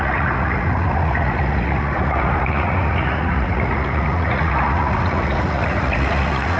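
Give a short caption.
River water flowing and babbling in a field recording, over a steady low hum.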